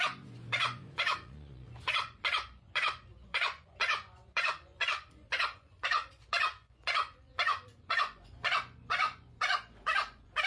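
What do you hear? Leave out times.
Green junglefowl call played as a hunting lure to draw in males.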